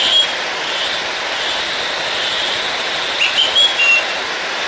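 Short high whistled chirps, a couple at the start and a quick run of them about three and a half seconds in, over a steady outdoor hiss.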